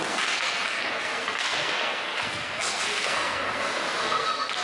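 Ice hockey play in an indoor rink: a steady wash of skates on ice and arena noise, broken by a few sharp cracks of sticks and puck about a second apart.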